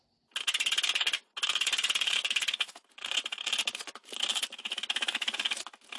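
Scissors cutting through denim jeans in about six long cuts with short pauses between. Each cut is a dry rasp of rapid fine clicks lasting most of a second.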